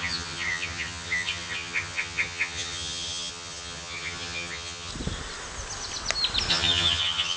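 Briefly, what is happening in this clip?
Nightingales singing: phrases made of rapid series of short repeated notes and whistles, with pauses between them, over steady outdoor background noise. A few low rumbles come in between.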